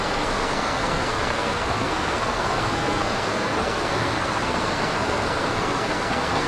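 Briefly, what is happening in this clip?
Stream water babbling over rocks: a steady, even rush of flowing water.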